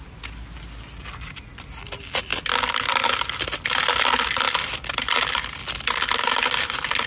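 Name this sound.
rustling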